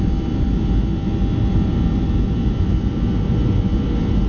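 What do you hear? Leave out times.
Jet airliner's underwing turbofan engines at takeoff power, heard from inside the cabin through the takeoff roll and lift-off: a steady deep rumble with a few steady higher whining tones over it.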